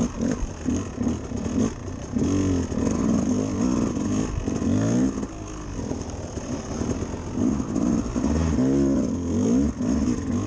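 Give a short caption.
Dirt bike engine running under changing throttle, its pitch rising and falling as it revs up and eases off.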